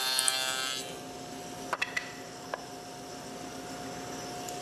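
Spindle shaper with a bearing-guided profile cutter. In the first second it is cutting the edge profile on a wooden door rail, then the cut ends and the shaper runs on free with a steady hum. A few light knocks follow as the piece is handled.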